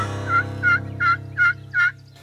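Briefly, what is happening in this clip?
Wild turkeys calling: toms gobbling, with two runs of about five sharp hen-turkey yelps.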